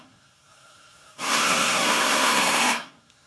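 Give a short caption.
Cordless impact driver driving screws into a wooden rail.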